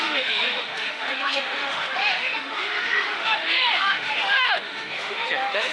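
Crowd chatter: many voices talking over one another at once, with no single speaker standing out.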